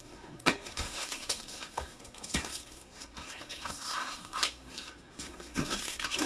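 Clear plastic packing tape being picked at and peeled off a cardboard box: irregular crinkling and crackling, with a few sharp snaps.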